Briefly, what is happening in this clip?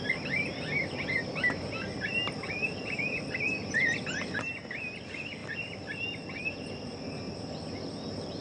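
Summer morning countryside.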